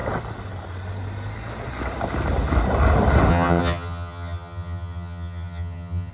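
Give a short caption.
The 2.3-litre EcoBoost four-cylinder of a 2019 Ford Ranger works under load up a loose rock slope while its tyres slip and scrabble on the stones.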